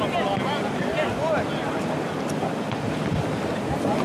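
Distant shouts and calls of players across an open soccer field, over a steady outdoor haze, with a sharp knock about half a second in and another about three seconds in.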